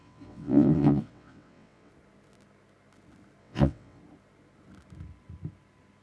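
Handling noise on a workbench: a short scraping rustle about a second in, one sharp knock a little under three seconds later, then a few soft taps.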